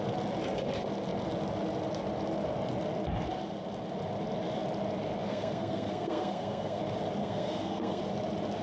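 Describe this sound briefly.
Shrimp and noodles sizzling on a Tefal Maxi Plancha electric griddle, with a wooden spatula and tongs scraping and clicking on the griddle plate as the food is turned.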